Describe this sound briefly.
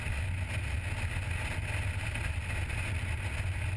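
A 1977 Corvette's V8 cruising steadily, a low rumble under wind and road noise.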